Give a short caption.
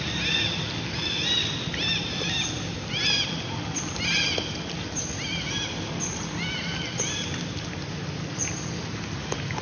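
Outdoor ambience with birds calling.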